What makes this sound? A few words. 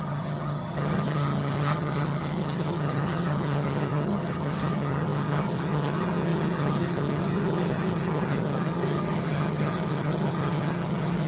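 insect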